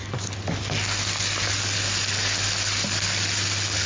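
Basmati rice with garlic sizzling in butter in a hot pan while it is stirred with a silicone spatula. The sizzle swells about a second in and then holds steady, with a few light clicks.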